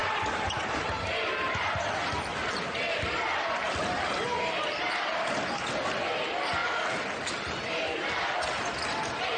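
Basketball being dribbled on a hardwood court, a series of short thuds, over the steady murmur of an arena crowd.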